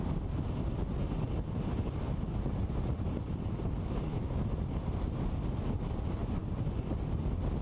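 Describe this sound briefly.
Steady wind rush over a hood-mounted GoPro's microphone as a 2014 Ford Mustang GT cruises at highway speed, with deep road and drivetrain rumble underneath.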